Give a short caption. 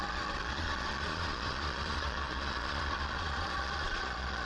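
Onboard sound of a Sodi rental go-kart's engine running at racing speed, its pitch climbing slowly as the kart accelerates, over a heavy wind rumble on the mount-camera microphone, with other karts' engines close by.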